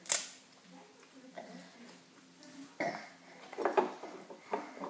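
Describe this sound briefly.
A baby eating noodles straight off a plate with its mouth.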